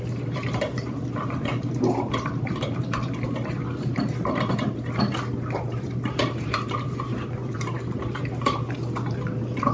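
Small dogs eating from bowls: faint, irregular clicks and clinks of the bowls and their chewing, over a steady low hum.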